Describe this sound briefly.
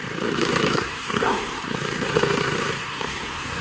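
Domestic cat purring quietly and steadily while being stroked.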